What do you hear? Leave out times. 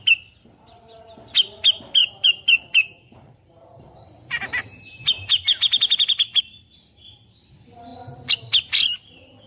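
Grey-cheeked bulbul (cucak jenggot) singing.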